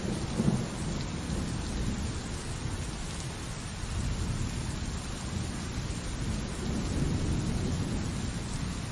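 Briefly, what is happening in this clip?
Pouring rain as a steady hiss.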